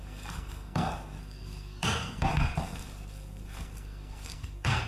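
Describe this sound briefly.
A utensil mixing a thick tofu and fried-onion pierogi filling in a bowl.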